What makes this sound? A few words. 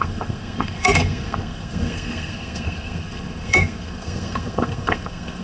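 ladle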